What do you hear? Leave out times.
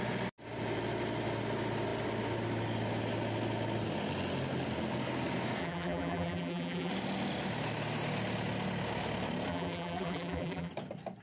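Rice combine harvester's engine running loudly and steadily.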